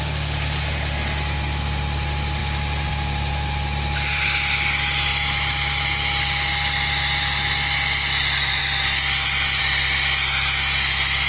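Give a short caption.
The engine of a 1957 International R185 Pirsch pumper fire truck runs steadily while its fire pump throws a high water stream.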